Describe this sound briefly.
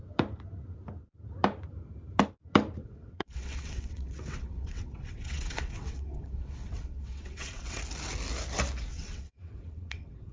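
A fork pricking holes in soft bread-dough rounds on a baking tray, giving a series of sharp clicks.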